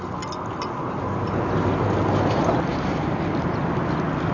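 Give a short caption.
A steady engine hum, slowly growing louder, with a few faint clicks.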